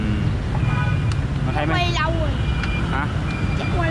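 Steady rumble of city street traffic, with brief bits of voices over it, the clearest about halfway through.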